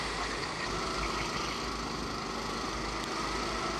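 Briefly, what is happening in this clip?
Rental go-kart's Honda 270cc four-stroke engine running hard under racing, its pitch slowly rising and falling as the kart speeds up on the straights and slows for the corners.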